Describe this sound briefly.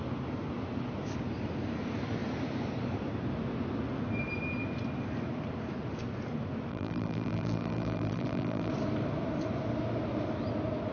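Steady road traffic noise of a city street, with cars passing.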